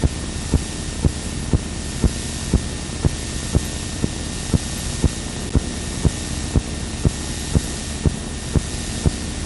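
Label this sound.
transfer noise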